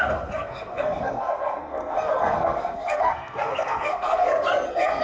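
Several dogs barking and yipping off and on, short calls overlapping one another.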